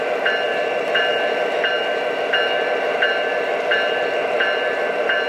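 O scale model train running on its track: a steady whir with a high whine over it and a faint regular tick about every three-quarters of a second.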